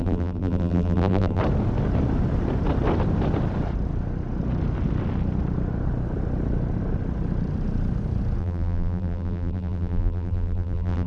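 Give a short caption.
Paramotor engine and propeller running steadily under wind buffeting the microphone.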